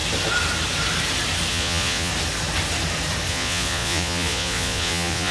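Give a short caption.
Kitchen faucet running steadily into the sink while hands are washed.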